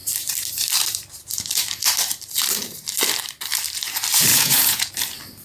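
A thin white wrapper crinkling and rustling as a power bank is worked out of it, in a run of irregular short bursts that die away near the end.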